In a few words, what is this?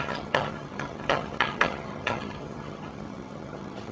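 clicks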